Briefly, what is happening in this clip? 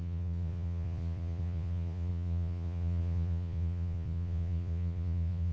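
Quad ATV engine running steadily during a ride, a constant low drone.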